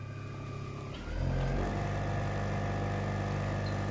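Car alternator run as an electric motor on 48 volts, speeding up about a second in: its pitch rises and it gets louder, then it runs steadily at close to 3,000 rpm.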